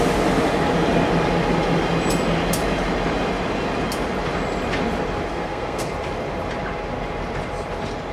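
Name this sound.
diesel locomotive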